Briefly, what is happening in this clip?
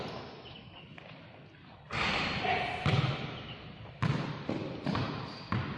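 A basketball bouncing on a concrete court floor, each bounce a sharp thud with a long echo.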